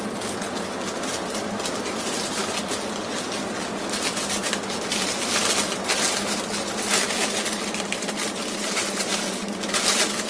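Brown kraft paper and tissue packing paper rustling and crinkling as it is unfolded by hand, in irregular bursts that are busiest in the middle and again near the end.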